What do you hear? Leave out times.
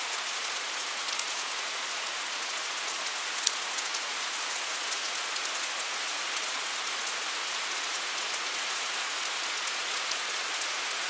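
Heavy thunderstorm rain pouring steadily on pavement and lawn: an even hiss with scattered sharper ticks of drops striking.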